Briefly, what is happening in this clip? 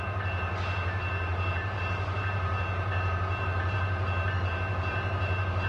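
Approaching freight train led by two EMD SD70M-2 diesel locomotives: a steady low engine drone slowly grows louder.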